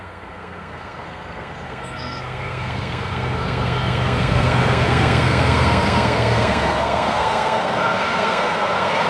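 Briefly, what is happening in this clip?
GBRF Class 66 diesel locomotive 66760, with its two-stroke V12 engine, approaching and passing while hauling an empty steel train.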